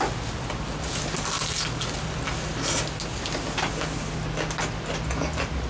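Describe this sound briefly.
Close-miked chewing of a Subway steak and cheese sub: irregular wet mouth clicks and soft crunches of the bread.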